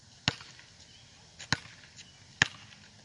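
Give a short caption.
Basketball bouncing on an asphalt court.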